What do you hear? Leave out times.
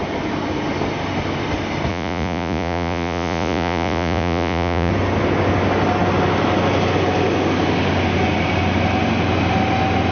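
Class 43 HST running past: the coaches' wheels rumble and click steadily over the rail joints.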